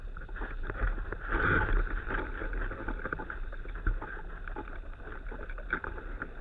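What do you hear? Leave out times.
Underwater pond sound picked up by a submerged camera.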